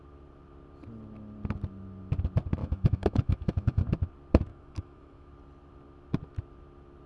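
Computer keyboard being typed on, a fast run of keystrokes lasting about three seconds, then a few single key presses.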